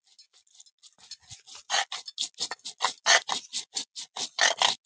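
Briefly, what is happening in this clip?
Cumin seeds being crushed on a sil-nora, a flat grinding stone worked with a hand-held stone roller: rhythmic stone-on-stone scraping and crunching strokes.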